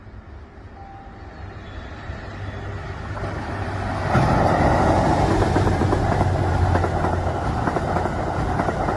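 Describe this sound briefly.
Cassiopeia sleeper train (E26 series passenger cars) passing close by on the rails, with a rumble of wheels and a clickety-clack over the rail joints.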